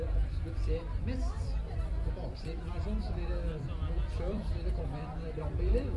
Oslo, Radhusbrygge, Fanfare
Norway, Oslo, port, fanfare, binaural
4 June 2011, 12:42